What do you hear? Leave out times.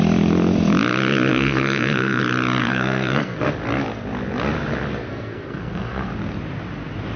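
Off-road dirt bike engines revving up and down as riders pass one after another, the pitch climbing and dropping repeatedly with throttle and gear changes.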